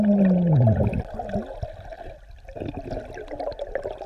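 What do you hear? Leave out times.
Muffled rush of river water heard underwater.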